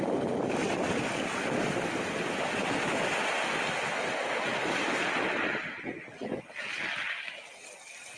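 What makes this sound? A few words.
sea waves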